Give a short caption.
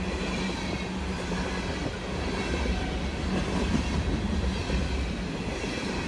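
A long freight train of open-top cars rolling past at close range: a steady rumble of steel wheels on rail, with an evenly repeating clickety-clack as the cars' wheels pass.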